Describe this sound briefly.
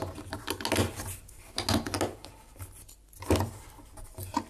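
Plastic LEGO bricks and Technic beams clicking and snapping together as they are fitted by hand, with plastic rubbing and scraping between the clicks.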